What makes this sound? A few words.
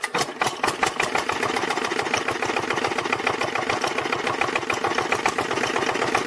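toy engine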